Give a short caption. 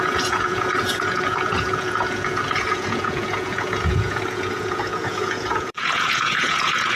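Whole chicken deep-frying in hot oil, sizzling steadily as oil is ladled over it.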